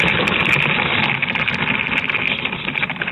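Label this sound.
landing gear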